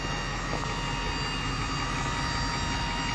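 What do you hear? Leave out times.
Ford Power Stroke 6.4-litre V8 turbo diesel idling steadily.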